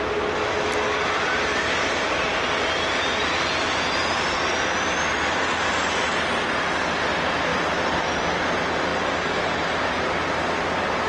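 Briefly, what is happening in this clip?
Jet engine of a Boeing 777-200ER spooling up during engine start on pushback.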